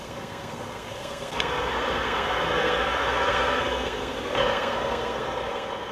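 An engine running steadily, stepping up in level with a click about one and a half seconds in.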